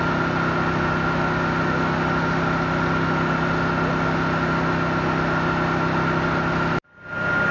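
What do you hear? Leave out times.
An engine running steadily at a constant speed, with a steady high whine over its hum.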